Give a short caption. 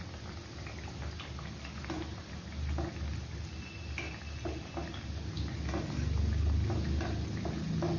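Mathri frying in hot oil in a stainless-steel kadhai: a steady sizzle with small pops, while a wire-mesh skimmer turns the pieces over, giving scattered scrapes and taps against the pan.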